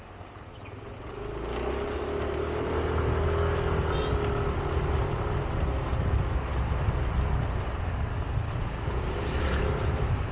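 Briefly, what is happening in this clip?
Motor scooter riding along a street, heard from the rider's seat.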